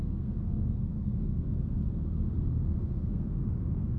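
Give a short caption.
Steady low rumble inside the cabin of a BMW 750d xDrive cruising at motorway speed: road, tyre and engine noise with no change in pace.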